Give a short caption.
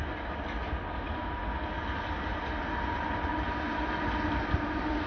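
EP2K electric locomotive hauling a long passenger train past, working hard up a grade, with a steady hum over the rumble of wheels on rail.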